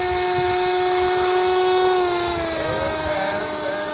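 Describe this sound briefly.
Electric motor and propeller of a radio-controlled model airplane running with a steady whine.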